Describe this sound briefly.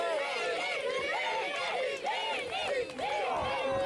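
Wrestling-match crowd of many high voices shouting and calling out together, with no pause.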